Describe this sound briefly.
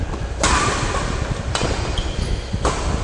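Badminton rackets striking a shuttlecock during a doubles rally.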